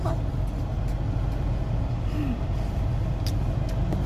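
Car engine idling, heard inside the cabin as a steady low rumble, with a short bit of voice just after the start.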